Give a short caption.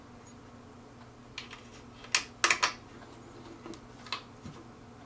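Sharp, irregular clicks and taps of a hand tool on metal hardware as a wooden table's leg screws are tightened by hand, over a faint steady hum.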